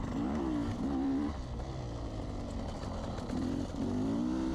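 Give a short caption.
Dirt bike engine revving up and down again and again as the throttle is opened and closed, with a steady low rumble underneath.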